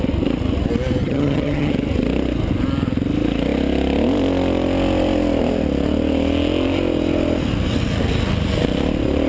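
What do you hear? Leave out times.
Classic motocross bike's single-cylinder engine heard from on board, revving up and down as it is ridden hard round a dirt track.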